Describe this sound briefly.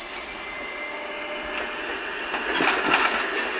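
An MS96 electric multiple unit approaching, its rolling noise growing louder.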